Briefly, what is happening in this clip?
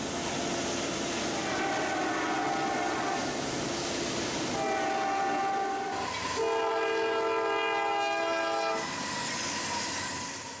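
Norfolk Southern diesel freight trains passing.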